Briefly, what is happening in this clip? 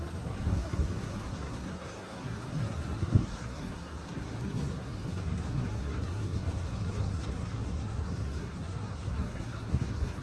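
Steady rain falling.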